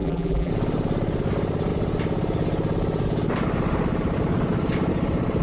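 Small gasoline engine of a motorized outrigger boat running steadily at trolling speed, with a few sharp clicks about a second and a half apart.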